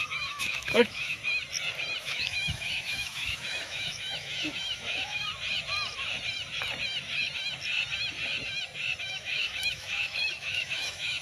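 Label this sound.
bird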